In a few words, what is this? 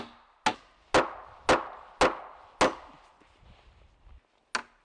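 hammer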